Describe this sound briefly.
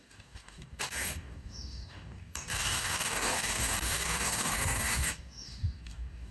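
Scattered clicks and taps of small metal phone parts and tweezers against a stainless steel tray as a Vertu phone is taken apart by hand.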